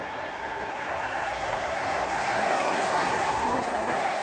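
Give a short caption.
Electric passenger train, an NS ICM unit with double-deck coaches, passing close by at speed.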